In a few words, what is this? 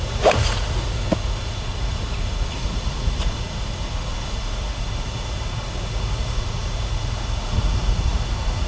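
golf club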